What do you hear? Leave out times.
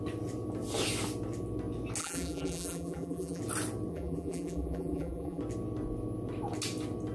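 Close-up eating sounds: slurping glass noodles and wet chewing.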